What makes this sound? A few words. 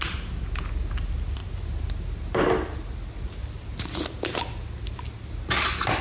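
cosmetic containers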